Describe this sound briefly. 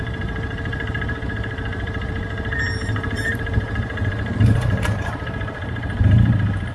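ATV engines running at a steady idle, with a quad revving up and back down several times as it drives through shallow water.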